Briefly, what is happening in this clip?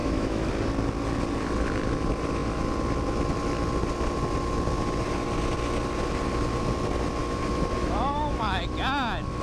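Supermoto motorcycle engine running steadily at highway cruising speed, heard from the rider's helmet camera with wind on the microphone.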